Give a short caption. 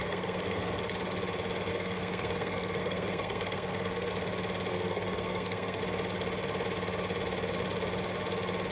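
Cine film projector running: a steady mechanical clatter of the film-advance mechanism over an even hum.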